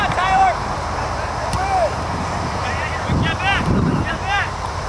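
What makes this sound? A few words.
shouting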